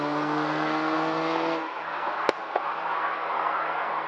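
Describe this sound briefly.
Mercedes-AMG CLA 45's turbocharged four-cylinder engine accelerating hard.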